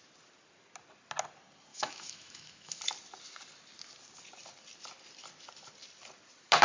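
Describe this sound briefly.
Scattered light clicks and taps of a screwdriver and small metal parts of an 1895 Singer 15-11 sewing machine being handled during disassembly.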